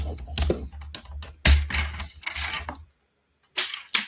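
Paper trimmer's scoring head sliding along its rail to score a sheet of cardstock: irregular clicking and rattling with low knocks of handling for about three seconds, then it stops. Two more clicks follow near the end.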